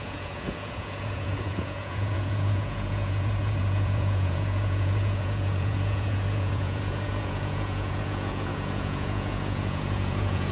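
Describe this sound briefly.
Kawasaki Ninja ZX-6R inline-four engine idling steadily.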